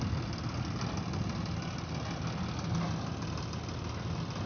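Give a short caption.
Diesel engines of a JCB 3DX backhoe loader and a tractor running, with the engine speed rising and falling as the loader works.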